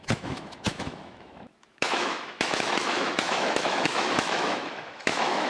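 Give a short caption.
Rapid volley of shotgun fire from several hunters shooting at a flock of mallards, with many shots close together.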